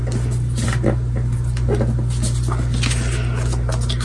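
Sheets of glued paper being pressed flat by hand and picked up off a desk: soft, scattered paper rustles and taps over a steady low hum.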